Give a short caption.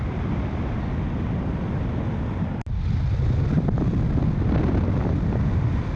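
Wind rushing over a camera mounted outside a moving car, with steady road and tyre noise.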